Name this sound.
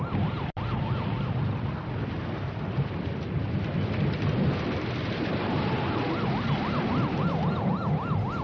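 siren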